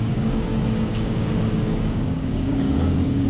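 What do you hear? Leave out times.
Race car engine heard from inside the cabin, revving up and dropping back again and again through gear changes as it is driven hard.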